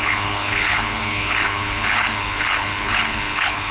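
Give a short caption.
Electric body-hair trimmer buzzing steadily while it is run through a thick beard.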